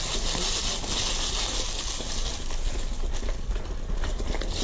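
Bicycle tyres rolling over a trail carpeted with dry fallen leaves: a continuous crackling crunch of leaves over a steady low rumble.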